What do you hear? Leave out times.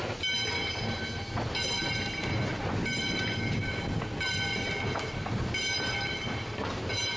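Steam locomotive No. 40 pulling out with steam hissing from its open cylinder cocks while a bell rings steadily.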